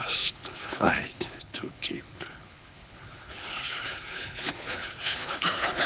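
An exhausted old man breathing hard and gasping, with breathy, half-whispered words between the breaths.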